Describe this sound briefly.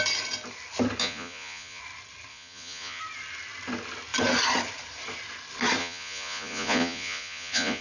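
A slotted steel spoon scrapes and knocks against an aluminium pot as rice is stirred and sautéed with vegetables. The strokes are irregular, some with a short metallic ring, over a faint steady sizzle.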